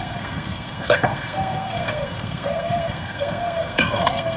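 A metal utensil clinks sharply against a cooking pot a few times, loudest about a second in and again near the end. Behind it a bird gives a series of short, low, arching calls.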